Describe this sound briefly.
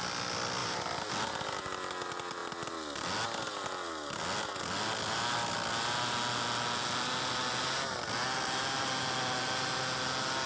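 Two-stroke chainsaw cutting into a mahogany log at high revs.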